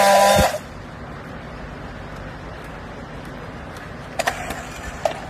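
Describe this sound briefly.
Battery-powered handheld strapping tool working a plastic strap around a bale: two short motor whines as it tensions the strap.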